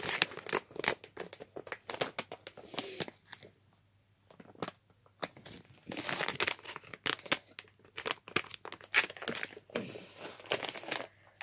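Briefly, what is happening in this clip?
Crinkly plastic packaging of a boxed stationery set crackling in irregular bursts as it is squeezed, twisted and pulled at by hand while trying to tear it open.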